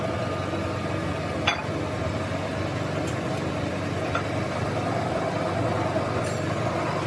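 Steady hum of a workshop machine motor, with one sharp metallic click about one and a half seconds in and a few clinks of steel parts near the end.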